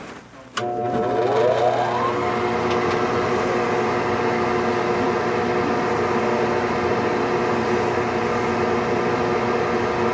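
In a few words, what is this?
gas furnace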